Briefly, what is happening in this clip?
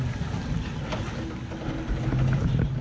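Toyota FJ Cruiser's 4.0-litre V6 engine running at low revs as the truck crawls over a boulder.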